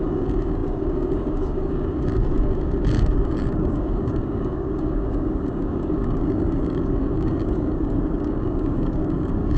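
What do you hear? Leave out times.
Steady road and engine noise of a car cruising at highway speed, heard inside its cabin.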